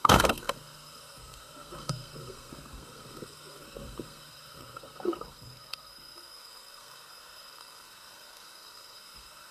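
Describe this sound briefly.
Underwater sound picked up through a camera housing.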